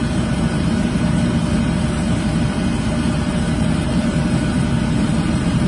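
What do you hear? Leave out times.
Steady machine-like hum with several constant tones.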